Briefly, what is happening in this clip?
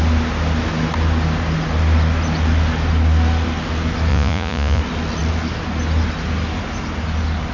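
Piper PA-28-140 Cherokee Cruiser's four-cylinder Lycoming piston engine and propeller running steadily at low power.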